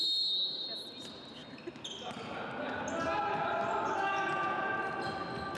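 Indoor futsal match: a referee's whistle blows at kick-off, then the ball thuds on the wooden court while voices call out, all echoing in the sports hall.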